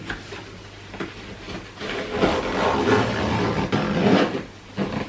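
Rustling and rubbing as a pushchair seat unit's fabric and frame are handled and adjusted, starting about one and a half seconds in and lasting about three seconds.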